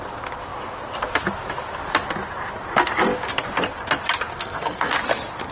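Scattered light clicks and knocks of a plastic 5-gallon bucket and its lid being handled, the sharpest about three seconds and four and a half seconds in.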